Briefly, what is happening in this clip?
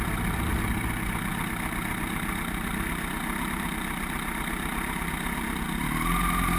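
Kawasaki Ninja sport bike's engine running at low speed as the bike rolls slowly.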